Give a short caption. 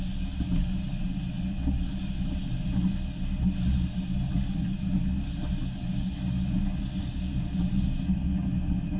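Ravenglass & Eskdale Railway's 15-inch-gauge steam locomotive 'Northern Rock' on the move, heard from its cab side: a steady, heavy rumble.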